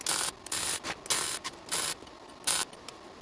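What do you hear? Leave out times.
Electric arc welding done in short bursts, like a run of tack welds.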